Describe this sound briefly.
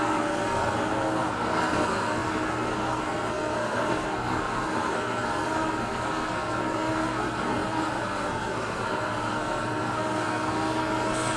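John Deere backhoe loaders' diesel engines running steadily at a constant pitch while digging.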